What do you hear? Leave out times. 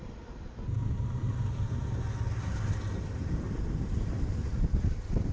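Several BNSF diesel-electric freight locomotives passing close by, their engines running under load with the rumble of wheels on rail.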